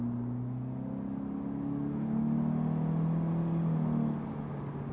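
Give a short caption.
2022 Honda Civic Sport's 2.0-litre four-cylinder through a Function Werk dual exhaust, heard inside the cabin under hard acceleration in sport mode.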